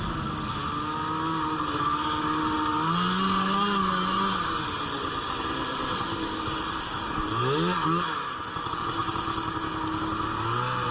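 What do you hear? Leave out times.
Snowmobile engine running under way, its pitch climbing and levelling off again and again as the throttle is opened and eased.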